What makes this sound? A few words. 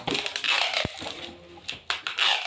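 wrapped pipe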